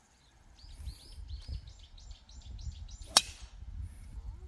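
A golf club striking a ball: one sharp crack about three and a half seconds in. Before it, a run of short high chirps repeats about four times a second, over a low rumble.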